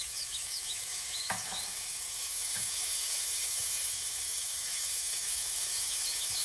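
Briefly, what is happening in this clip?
Sliced onions and whole spices frying in oil in a stainless steel pan, sizzling steadily while being stirred with a silicone spatula.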